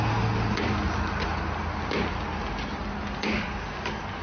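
Plastic squeegee working two layers of window tint film against a glass pane, pushing the water out from between the layers: three short sharp clicks about a second and a half apart over a steady low hum.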